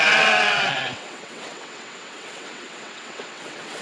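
A Katahdin sheep bleating once, a single loud bleat about a second long right at the start.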